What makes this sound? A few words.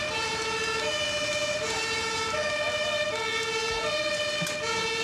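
siren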